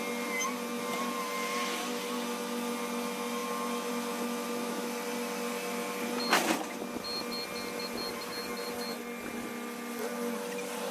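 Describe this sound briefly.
Bobcat T66 compact track loader running steadily, its diesel engine and hydraulics making a constant mechanical hum.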